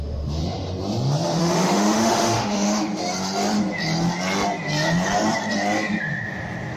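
Nissan S14 coupe doing a burnout: the engine revs up and down again and again while the rear tyres spin, with a high tyre squeal from about three and a half seconds in. The sound echoes inside a multi-storey car park.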